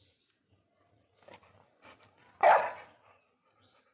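Rottweiler giving a single loud, short bark about two and a half seconds in.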